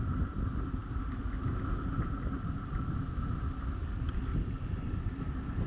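Wind buffeting the microphone of a rider speeding downhill, a steady rushing rumble with a constant high-pitched whine over it.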